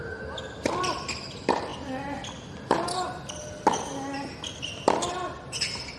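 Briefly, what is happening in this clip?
Tennis rally on a hard court.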